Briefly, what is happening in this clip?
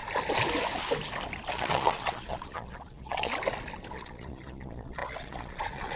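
Wind buffeting a boat-mounted action camera's microphone, with choppy water slapping and splashing against the small boat's hull in uneven surges.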